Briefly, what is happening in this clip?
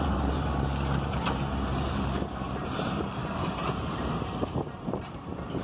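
Mercedes-Benz 1113 truck's diesel engine pulling away.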